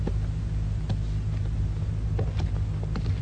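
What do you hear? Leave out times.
Steady low hum with scattered short, sharp clicks and ticks.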